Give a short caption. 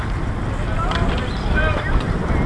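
Outdoor ball-field ambience: a steady low rumble of wind on the microphone, with faint distant voices now and then. A few sharp clicks come through.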